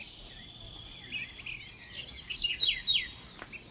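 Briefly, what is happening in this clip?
Wild birds chirping and calling in tropical forest, many short quick calls coming in clusters.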